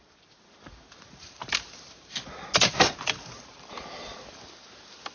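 Handling noise from a handheld camera being moved and turned around: rustling, with a cluster of sharp knocks and clicks around the middle.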